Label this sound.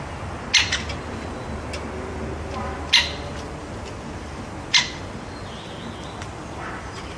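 woodpecker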